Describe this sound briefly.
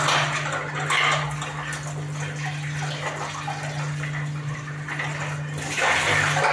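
Kitchen tap running while a pressure cooker lid is rinsed at the sink.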